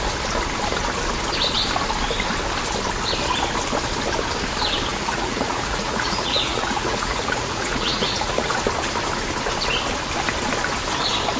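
Steady rush of flowing water, like a stream, with a short high chirp repeating about every second and a half.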